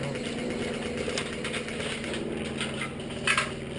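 Dry leaves and twigs crackling in quick, irregular clicks as a player moves through the brush, with one sharp snap about three and a half seconds in. A steady low hum runs underneath.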